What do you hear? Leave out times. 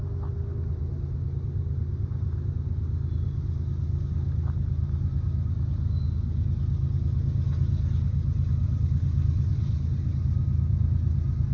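Low, steady rumble of an approaching diesel locomotive, growing gradually louder.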